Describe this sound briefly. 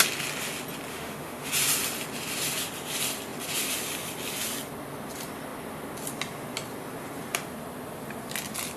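Small foil furikake sachets crinkling and rustling in the hand in uneven bursts as the dry seasoning is shaken out onto a bowl of rice, with a few sharp clicks.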